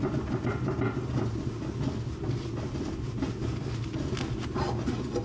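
Chef's knife slicing through a block of tempeh, with scattered soft crunches and taps of the blade on a plastic cutting board, bunched in the first second and again near the end, over a low steady hum.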